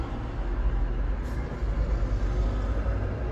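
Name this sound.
traffic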